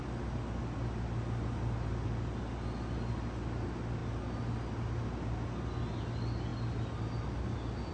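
Steady interior noise of a Tobu 30000 series commuter train car: a low hum and rumble, with faint warbling high tones above it.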